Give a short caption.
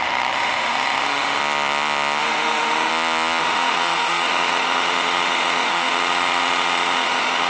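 1945 Rocket Victor 7.37 cc two-stroke spark-ignition model engine running fast on a wooden propeller.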